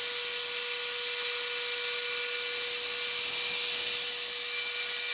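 Wood router serving as the spindle of a homemade CNC machine, running at high speed while its bit carves lettering into a wooden board: a steady high whine over an even hiss.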